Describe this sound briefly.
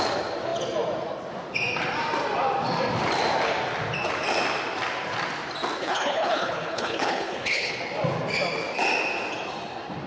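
A squash ball being struck by rackets and hitting the court walls and floor, sharp knocks at irregular intervals echoing in a large hall, with voices in the background.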